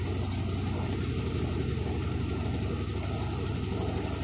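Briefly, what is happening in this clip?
Electrolux LT15F 15 kg top-loading washing machine spinning its basket of wet laundry.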